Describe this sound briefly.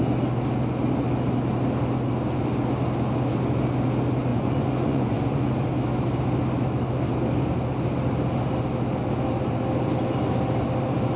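Steady road and engine noise of a moving car, heard from inside the car: a constant low drone with tyre rumble.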